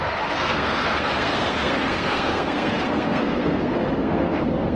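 Jet noise from a formation of KAI T-50 jet trainers flying past overhead: a loud, steady rush from their turbofan engines.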